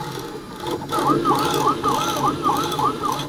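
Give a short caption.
Stepper motors of a Bambu Lab A1 Mini 3D printer whining faintly as the bed and toolhead shuttle back and forth during the motor-noise-cancellation calibration.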